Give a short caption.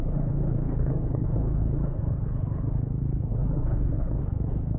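Motorcycle engine running steadily while being ridden.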